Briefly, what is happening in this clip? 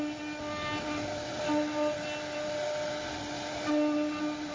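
CNC router spindle whining steadily at one pitch while cutting fluting into wood.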